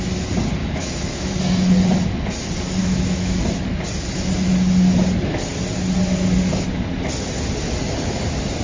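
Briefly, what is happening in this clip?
Automatic spray painting machine's spray gun hissing as it sprays a cabinet door.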